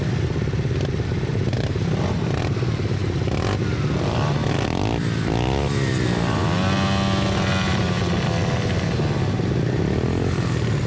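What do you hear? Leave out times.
Racing pit bikes in the 90 cc stock class, their small engines revving hard. Engine notes repeatedly rise and fall as the bikes accelerate, shift and pass, over a steady engine drone.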